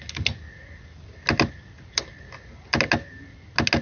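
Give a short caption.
Rotary control knob of a Pioneer MIXTRAX car CD receiver clicking as it is turned and pressed through the subwoofer settings.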